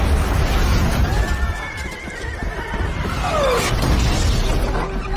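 Film battle soundtrack: a loud blast at the start with a low rumble running on under it, and horses whinnying in panic, one high cry falling in pitch about three and a half seconds in.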